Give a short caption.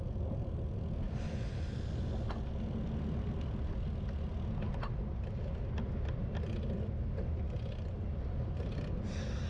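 Wind rumbling on the microphone of a camera riding along on a bicycle, over city traffic.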